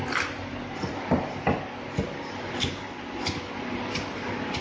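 Chinese cleaver slicing green pepper on a thick round wooden chopping block: sharp knocks of the blade striking the wood, unevenly spaced at about two a second.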